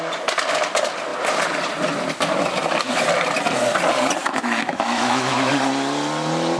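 Ford Escort rally car at full throttle, its engine note rising and falling through the gears, with frequent sharp cracks over the engine. The pitch climbs steeply as it accelerates in the last couple of seconds.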